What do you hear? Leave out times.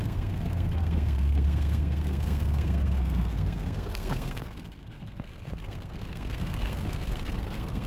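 Rain falling on a car, with the car's engine and tyres running on a wet road, heard from inside the cabin as a steady noise over a low rumble.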